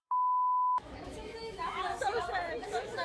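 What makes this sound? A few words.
beep tone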